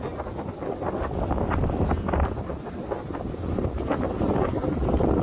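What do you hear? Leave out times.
Wind buffeting the microphone while skiing downhill.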